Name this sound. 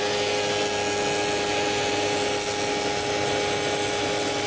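spindle moulder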